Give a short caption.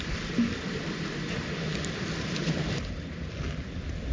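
Steady rush of the East Verde River flowing.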